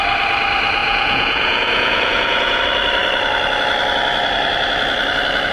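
Radio-controlled model New Holland tractor driving through loose dirt, with a steady mechanical running sound that holds an even level throughout.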